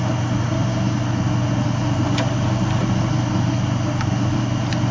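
Steady low electrical hum under a constant hiss, with a few faint ticks.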